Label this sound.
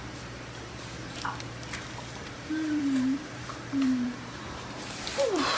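voice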